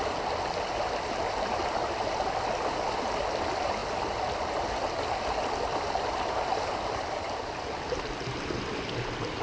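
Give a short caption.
Shallow mountain creek running over rocks.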